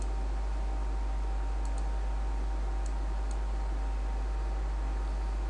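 A few faint computer mouse clicks: two quick double clicks, then two single clicks. Under them runs a steady low electrical hum.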